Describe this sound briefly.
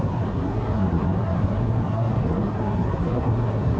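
Steady road noise of a car driving at highway speed, heard inside the cabin: tyres and engine running evenly.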